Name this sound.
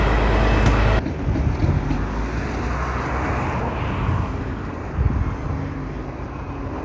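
truck engine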